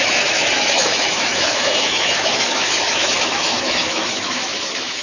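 Steady, water-like rushing noise that fades out near the end.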